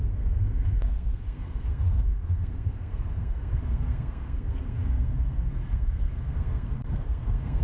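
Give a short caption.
Low, uneven rumble of road and wind noise from a Honda Fit e:HEV hybrid driving along at a steady speed.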